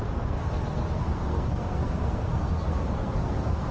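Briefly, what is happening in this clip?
Steady low outdoor rumble, with faint high chirps of small birds several times over it.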